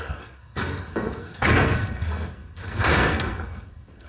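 The hinged doors of a metal storage shed being pulled shut, with two sharp bangs of sheet metal about a second and a half apart, the second slightly louder.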